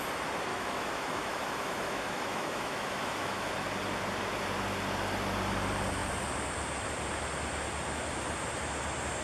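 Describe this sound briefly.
Steady rushing of a shallow, stony river.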